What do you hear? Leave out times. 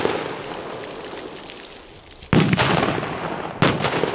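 Firecrackers going off in water.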